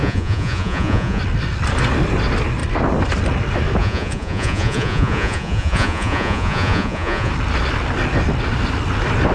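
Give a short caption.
Mountain bike rolling fast down a dirt downhill trail: a steady rumble of wind buffeting the microphone over tyre noise on loose dirt, with scattered clicks and knocks from the bike over bumps.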